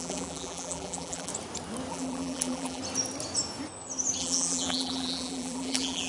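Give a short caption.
Forest ambience with birds chirping and a campfire crackling now and then, over a low steady hum.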